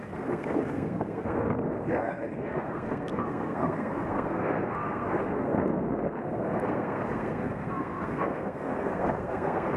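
Steady wind noise on an action camera's microphone during a downhill ski run, mixed with the skis running over packed snow.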